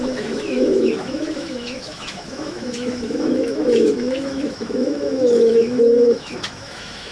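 Pigeons cooing in one continuous wavering run that stops about six seconds in, with short high chirps of small birds over it.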